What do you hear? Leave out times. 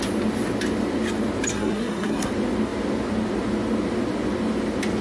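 A steady low hum runs throughout.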